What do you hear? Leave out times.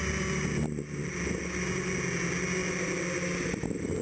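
A quadcopter's four brushless motors (NTM Propdrive 28-26) and propellers whirring loudly in flight, the pitch rising and falling with throttle changes.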